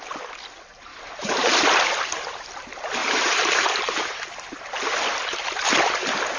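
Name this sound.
waves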